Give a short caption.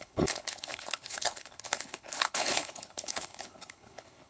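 Plastic wrapper of an Optic football card pack being torn open by gloved hands and crinkled as the stack of cards is pulled out.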